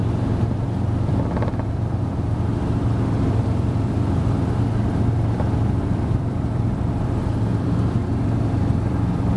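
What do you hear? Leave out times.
Robinson R22 helicopter's piston engine and rotor running steadily in flight, heard from inside the cockpit as an even, constant low hum.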